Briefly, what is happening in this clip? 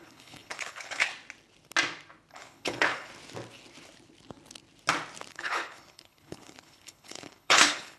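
Hands unpacking a DJI RSC2 camera gimbal and its accessories: a string of short knocks as hard parts are set down on a wooden table, with rustling of packaging in between.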